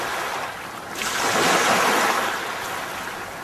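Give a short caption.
Sea waves washing onto a shore.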